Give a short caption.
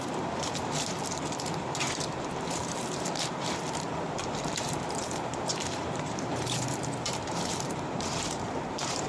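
Steady hiss with many small crackles: clams and malunggay leaves bubbling in a steaming wok, with heavy rain falling.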